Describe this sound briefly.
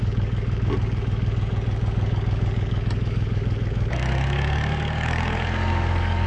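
Allis-Chalmers 5040's three-cylinder diesel engine running.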